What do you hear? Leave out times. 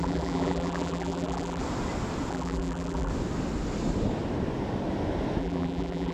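Surf washing onto a beach in a steady roar of breaking waves, with wind buffeting the microphone.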